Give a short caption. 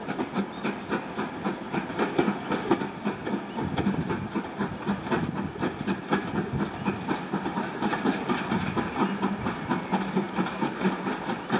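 Steam locomotive pulling a train of coaches away, with a steady run of exhaust beats and the coach wheels clicking over the rail joints and points.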